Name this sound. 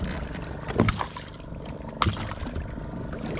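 fish splashing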